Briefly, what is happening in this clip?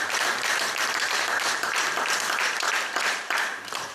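Audience applauding.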